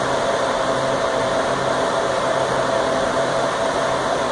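Steady whirring hum and hiss of a Lenovo ThinkStation E31 desktop's cooling fans as the computer boots.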